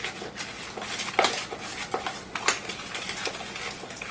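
A spoon stirring a thick mixture of soft cream cheese and sour cream in a mixing bowl, with a few sharp knocks of the spoon against the bowl.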